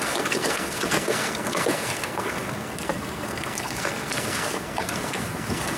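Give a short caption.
Choppy lake water lapping and slapping against a small boat's hull, with irregular sharp splashes over a steady rush of water and wind.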